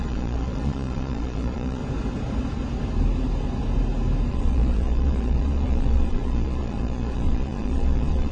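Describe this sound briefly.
A car driving slowly through city traffic: a steady low road and engine rumble.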